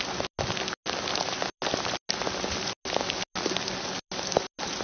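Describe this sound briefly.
Steady rain pattering on the camera and the wet pavement, an even hiss.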